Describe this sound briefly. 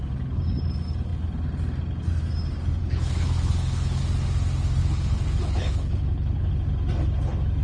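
Diesel engine of an Alexander Dennis Enviro400 double-decker bus running steadily, heard from inside the lower deck.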